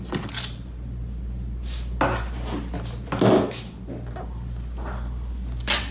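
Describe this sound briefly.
Thick, fluffy slime being scooped and squeezed by hand, giving several short crackling squishes.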